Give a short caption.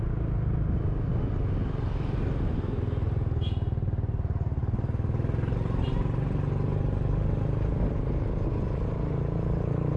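Motor vehicle engine running steadily during a ride, with road rumble.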